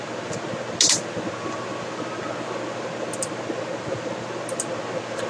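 Computer keyboard and mouse clicks over low room hiss: one sharp click about half a second in, then a few faint ticks.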